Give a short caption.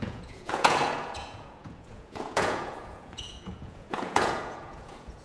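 Squash rally on a glass court.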